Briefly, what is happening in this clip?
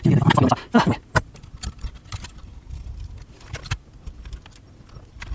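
Screwdriver work inside a cassette deck's metal chassis, sped up: scattered sharp clicks and short clattering bursts of tool and screw against metal.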